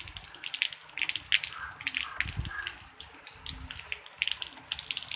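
Rain falling, a steady hiss with many close drops landing as sharp ticks, over an uneven low rumble.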